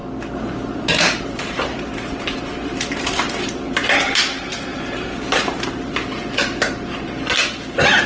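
Plastic wrapping rustling and crinkling, with irregular light clicks and knocks of gingerbread pieces and packaging handled on a hard countertop, the sounds of a gingerbread house kit being unpacked. The loudest rustles come about half a second in, around three and a half seconds in and near the end.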